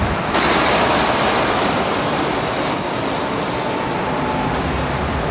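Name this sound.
traffic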